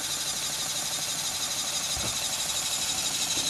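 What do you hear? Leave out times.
LEGO Power Functions electric motor driving small pneumatic pumps, a steady high whir with mechanical chatter as it pumps air into the pneumatic tank.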